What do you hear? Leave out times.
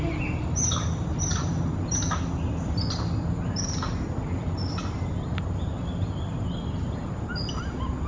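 Birds calling.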